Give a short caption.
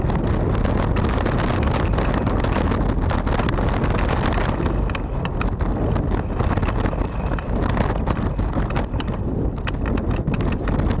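Mountain bike riding fast over a rough dirt trail: loud wind rush on the microphone mixed with constant rattling and knocking from the bike over the bumps.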